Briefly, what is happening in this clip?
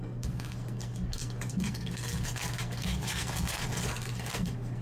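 A 2019-20 Mosaic basketball card pack's wrapper being torn open and crinkled by hand.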